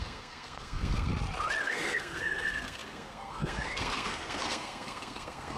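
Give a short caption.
Brushless motor of an Arrma Mojave 4S RC monster truck whining as the truck spins its wheels in snow, the pitch rising and falling with the throttle.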